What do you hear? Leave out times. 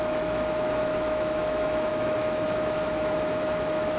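Steady whirring noise with a constant mid-pitched whine: an electric fan motor running.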